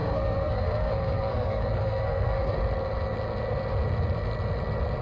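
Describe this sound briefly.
Motorcycle riding steadily: the engine runs at an even, unchanging tone under a low wind rumble on the microphone.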